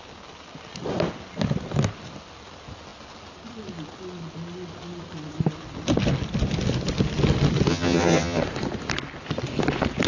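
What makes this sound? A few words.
footsteps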